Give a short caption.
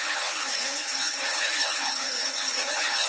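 Traxxas Revo 2.5's small two-stroke nitro engine buzzing at high revs as the RC monster truck is driven, its pitch swinging up and down with the throttle the whole time.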